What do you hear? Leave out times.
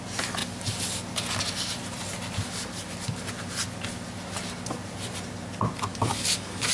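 Hands working a clear acrylic stamp block and a plastic imaging sheet on paper: scattered taps and knocks as the block is set down and pressed, with rubbing and rustling of the sheet.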